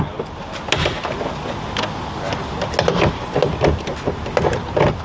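Plastic push-pin clips of a Toyota Supra's driver door panel popping loose as the panel is pulled off the metal door: a string of sharp snaps and clicks, about eight in all.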